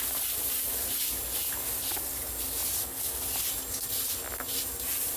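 A rubber-gloved hand rustling through short hair close to the microphone: a series of soft, irregular swishes, over a faint steady hum.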